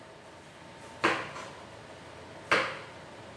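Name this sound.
knife chopping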